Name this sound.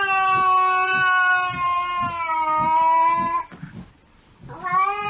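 cat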